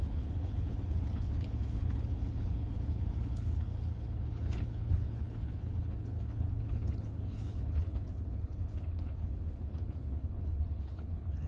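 Motorhome on the move, heard from inside the cab: a steady low engine and road rumble, with a few light knocks.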